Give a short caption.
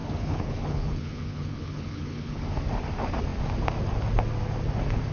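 Steady low hum and rumble of an aquarium tank's water pumps and filtration.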